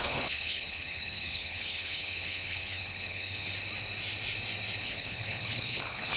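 Distant NJT PL42AC diesel locomotive approaching, heard as a steady low engine hum, under a steady high-pitched buzzing drone.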